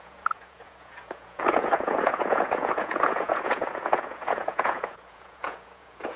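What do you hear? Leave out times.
Horses galloping: the rapid clatter of hoofbeats comes in three passes that swell and fade.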